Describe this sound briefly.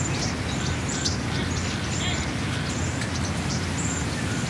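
Outdoor ambience: small birds chirping in quick, high-pitched calls over a steady low rumble.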